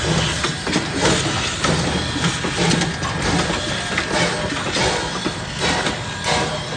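Small tank steam locomotive, Lehigh Valley Coal Co. No. 126, working slowly, its exhaust chuffing about one and a half times a second over mechanical clanking and rattling.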